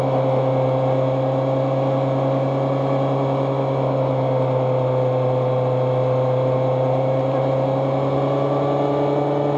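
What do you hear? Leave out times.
A motor vehicle's engine running steadily.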